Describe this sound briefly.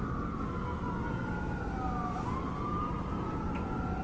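Emergency vehicle sirens wailing in slow rising and falling sweeps, more than one overlapping, over a steady low city rumble.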